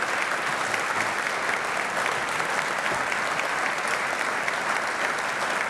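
Large seated audience applauding: dense, steady clapping.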